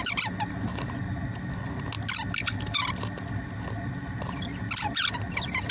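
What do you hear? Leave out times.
Utility knife blade drawn through a polystyrene foam board (Woodrock) along a ruler, squeaking high and scratchy in about five short runs of strokes. A faint steady hum lies underneath.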